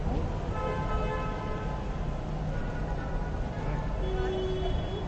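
Busy terminal forecourt noise, with a vehicle horn sounding steadily for about two seconds starting about half a second in, then a shorter tone a little before the end.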